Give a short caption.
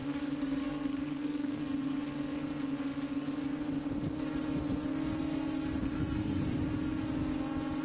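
Multirotor drone's electric motors and propellers, heard from a camera mounted on the drone.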